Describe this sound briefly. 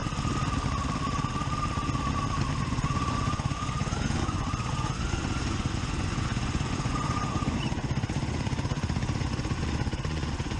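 Enduro dirt bike's engine running steadily under way on a rough dirt trail, heard from the bike itself.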